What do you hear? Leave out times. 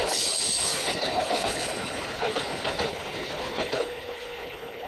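Kintetsu electric trains passing at speed, wheels clattering over the rail joints.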